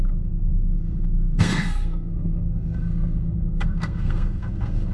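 The 2005 Volvo B12B coach's 12-litre six-cylinder turbo diesel idling, heard from the driver's seat. A short, sharp hiss sounds about one and a half seconds in, and a couple of clicks near the end.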